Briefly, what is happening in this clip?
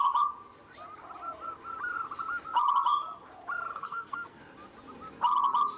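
Zebra dove (perkutut) singing.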